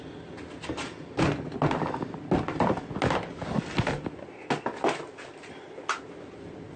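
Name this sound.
household objects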